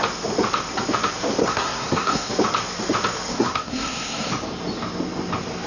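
Robotic milking machine at work under a cow as it attaches the teat cups: irregular light mechanical clicks and ticks, with a short hiss about two seconds in and a longer one around four seconds.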